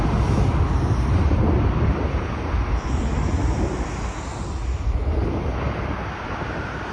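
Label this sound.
airplane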